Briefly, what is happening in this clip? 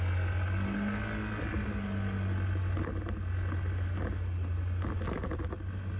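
Motorcycle riding along.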